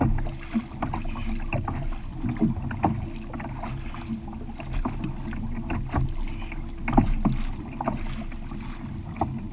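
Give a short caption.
Kayak on open sea.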